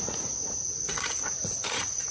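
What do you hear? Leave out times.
Insects chirring steadily in a high, unbroken drone.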